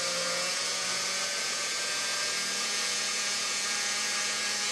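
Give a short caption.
Oster Core blender with glass jar blending tomato pieces and water.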